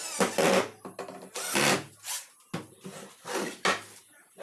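21 V cordless drill-driver running in several short bursts, driving screws into plywood panels.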